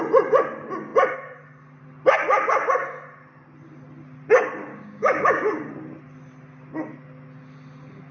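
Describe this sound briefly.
Three-month-old German Shepherd puppies barking in irregular bouts, some single barks and some quick strings of three or four.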